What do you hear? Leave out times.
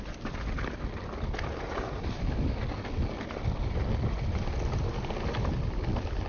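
Wind buffeting the microphone over the rumble and rattle of a mountain bike rolling down a dirt trail, with scattered knocks from the bumps.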